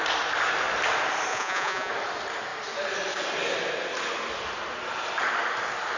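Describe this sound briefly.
Table tennis balls clicking sharply off rubber-faced bats and the tabletop during rallies, a quick irregular run of ticks ringing in a large gym hall.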